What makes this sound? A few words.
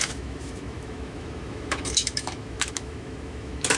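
cordless screwdriver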